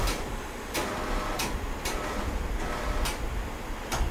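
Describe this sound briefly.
Tyre changer at work on a tyre and alloy wheel: sharp clicks and knocks of metal on metal.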